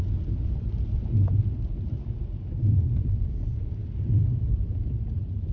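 Low rumbling road and rain noise inside a moving car on a wet road, swelling about every one and a half seconds.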